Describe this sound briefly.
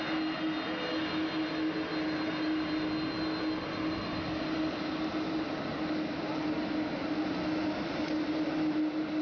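Airbus A310-300's jet engines running at taxi power.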